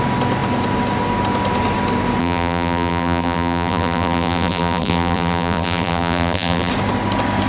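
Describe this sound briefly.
Steady machine hum and hiss of aquarium equipment.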